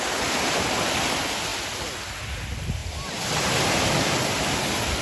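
Sea surf breaking and washing up over a pebble beach in a rough, choppy sea, swelling twice as one wave follows another.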